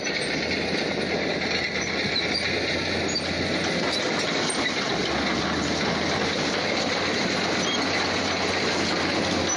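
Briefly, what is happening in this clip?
Crawler bulldozer working: its diesel engine runs steadily under load amid the metallic rattle of its steel tracks, a loud continuous din.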